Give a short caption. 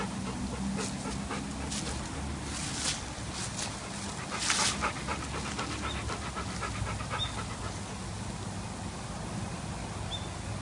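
Golden retriever panting.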